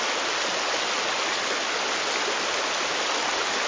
Sound effects > Natural elements and explosions
250712 01h27 ish Esperaza River middle bridge - Perpendicular to the rapids - MKE 600
Subject : Recording of the rapids 2-3m downstream of the middle bridge (Pont de Perpignan) in Esperaza. recording perpendicular to the flow of water. Sennheiser MKE600 with stock windcover P48, no filter. Weather : Clear sky, little wind. Processing : Trimmed in Audacity.